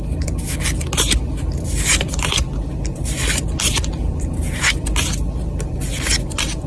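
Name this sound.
trading cards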